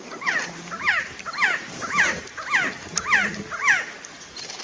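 Male resplendent quetzal calling: a run of about eight falling notes, roughly two a second, that stops about four seconds in.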